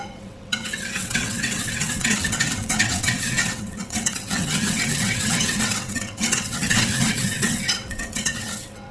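Wire whisk stirring a thick cream cheese and melted butter mixture in a glass bowl: fast, continuous scraping and clinking of the whisk against the glass. It starts about half a second in and stops near the end.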